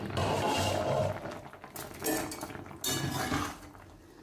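A steel spatula scraping and knocking against a metal cooking pan while stirring a stew of vegetables, with two sharp clinks about a second apart midway.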